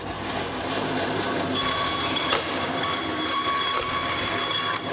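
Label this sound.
bandsaw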